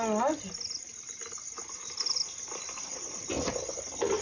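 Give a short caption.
Night-time crickets.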